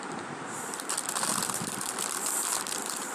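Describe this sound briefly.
A plastic packet crinkling as it is handled.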